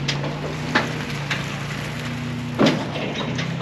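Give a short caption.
Pickup truck engine idling, a steady low hum that shifts pitch a few times, with a handful of sharp knocks and crunches scattered through it.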